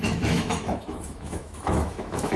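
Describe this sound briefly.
Knocks and bangs against a wooden built-in wardrobe.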